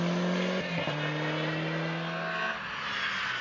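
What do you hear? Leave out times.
Rally cars accelerating hard through the gears.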